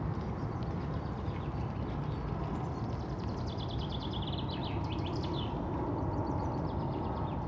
Stockholm, Årsta, spring
Beautiful morning 10AM. 4th floor
Sverige, European Union